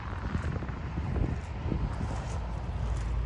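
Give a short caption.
Wind buffeting the microphone in uneven gusts, a low rumble that swells and fades.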